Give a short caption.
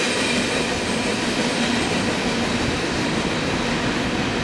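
Freight train of Herzog ballast hopper cars rolling steadily past, the wheels running on the rails with a faint steady ringing tone.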